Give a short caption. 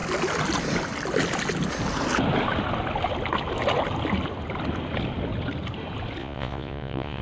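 Shallow surf water sloshing and splashing around a snook held by the lip in the wash.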